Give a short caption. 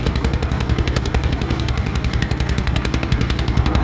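Allgaier A22's single-cylinder diesel engine working under load as it pulls a two-furrow plough, its exhaust a rapid, even string of beats.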